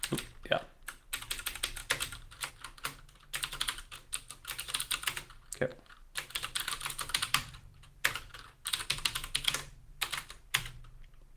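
Computer keyboard typing, fast runs of key clicks broken by short pauses.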